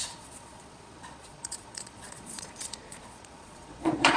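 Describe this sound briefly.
Small hard plastic clicks and taps as AAA batteries are pressed into a headlamp's plastic three-battery holder and the holder is fitted back into the lamp housing.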